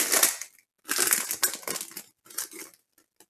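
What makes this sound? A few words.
foil wrapper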